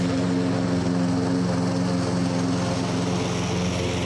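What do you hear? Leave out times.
Walk-behind gas lawn mower's small engine running steadily while cutting grass.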